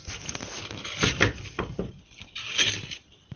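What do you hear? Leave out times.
Sandpaper rubbed by hand against the edge of a wooden drawer piece, a rasping hiss in uneven groups of back-and-forth strokes.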